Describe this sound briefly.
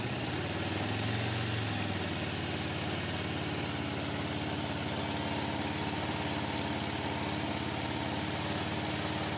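Kawasaki Ninja 500 (EX500) parallel-twin engine idling cold with the choke about three-quarters on, at roughly 2,000 rpm.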